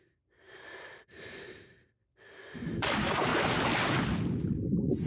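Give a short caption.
Five hissing breaths drawn through a scuba regulator.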